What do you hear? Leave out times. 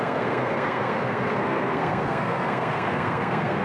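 Four rear-mounted Soloviev D-30KU turbofans of an Ilyushin Il-62M at takeoff power, making a loud steady jet roar.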